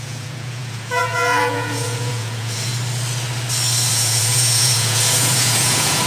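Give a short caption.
Passenger coaches clattering over the crossover points at speed.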